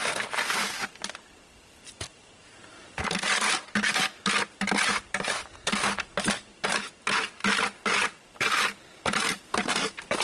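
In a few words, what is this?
concrete scraping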